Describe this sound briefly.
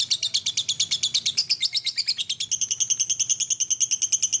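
Lovebird 'ngekek': a long, unbroken, very rapid high-pitched chattering trill.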